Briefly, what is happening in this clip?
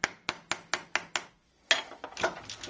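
Yellow plastic-faced mallet tapping thin copper covers onto the steel jaws of a three-jaw lathe chuck, forming the copper around each jaw.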